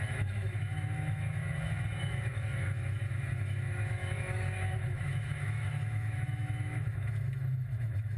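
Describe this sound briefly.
Rally car engine under hard acceleration, heard from inside the cabin, its revs rising and falling again and again through the gear changes.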